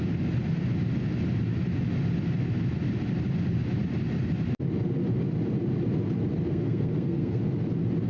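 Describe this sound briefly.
Steady cabin noise inside a Boeing 787-8 climbing out after takeoff: the low rumble of its GEnx engines mixed with the rush of air past the fuselage.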